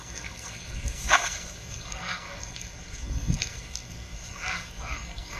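Water splashing as fish thrash in a cast net being hauled up out of shallow pond water, in a few short separate bursts, the loudest about a second in.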